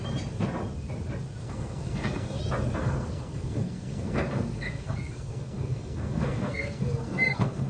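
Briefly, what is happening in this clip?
Slow-moving train heard from an open carriage window: a steady low rumble, with irregular clicks and knocks as the wheels cross rail joints and points.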